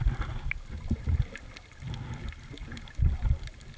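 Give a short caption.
Muffled water sound heard by a camera under the water.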